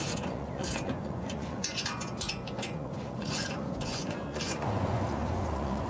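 A ratchet wrench clicking in short bursts as bolts are tightened on a steel mounting bracket, over a steady low rumble.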